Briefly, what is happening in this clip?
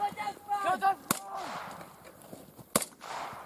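Rifles firing blank rounds.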